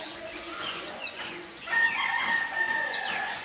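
A rooster crowing, its long held note starting a little past halfway and lasting about a second and a half, with small birds chirping around it.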